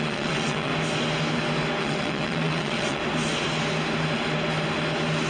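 Iwata airbrush hissing steadily as it sprays pink paint at low pressure, about 20 psi, with a steady low hum underneath.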